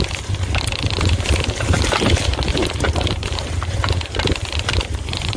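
Mountain bike rolling over a rough woodland trail, the bike rattling with many short knocks, over a steady low wind rumble on the microphone.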